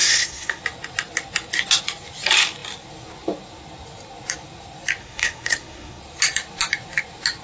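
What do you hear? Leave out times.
Light clicks and clinks of kitchen utensils against dishes, scattered irregularly.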